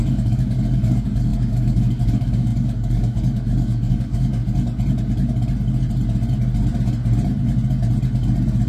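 Small-block Chevy 350 V8 running at a steady idle through its exhaust, with an even, unchanging note.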